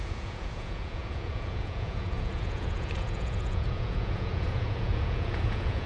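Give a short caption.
Airbus A330-300's two Rolls-Royce Trent 700 turbofans at takeoff thrust as the jet begins its takeoff roll.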